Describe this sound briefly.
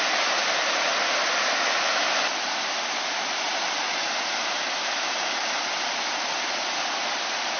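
Steady rush of water in a mountain stream.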